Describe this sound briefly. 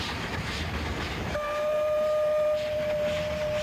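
A train running with a regular rhythmic beat.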